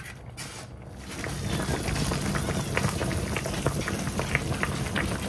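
A pot of mala tang broth bubbling at a boil. Many small irregular pops and spatters set in about one and a half seconds in.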